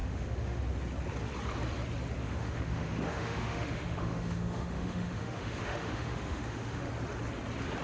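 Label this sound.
waves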